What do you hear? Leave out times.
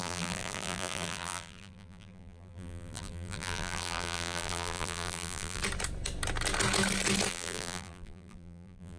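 A car tyre rolling over objects on concrete and crushing them, with long stretches of crunching and cracking.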